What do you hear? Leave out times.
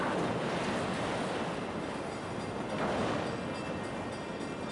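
Autorack cars of a Union Pacific freight train rolling past, their steel wheels rumbling and clacking on the rails, with a few slightly louder swells along the way.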